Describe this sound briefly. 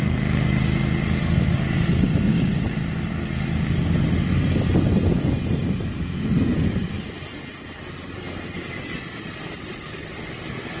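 Large riding lawn mower's engine running as it cuts grass, a steady engine note.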